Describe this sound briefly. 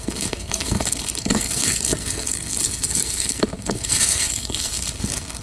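Foil trading-card pack wrappers crinkling and tearing as hands open packs and handle the cards.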